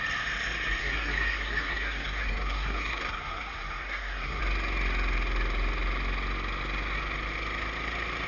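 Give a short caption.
Racing kart engine running hard, heard from on board the kart, its pitch rising and falling again and again as it accelerates out of corners and lifts into them.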